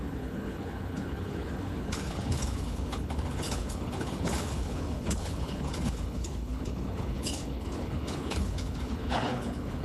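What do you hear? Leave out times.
Ship-to-shore container crane heard from the operator's cab as the trolley runs out over the ship and the hoist lowers the spreader down into the hatch.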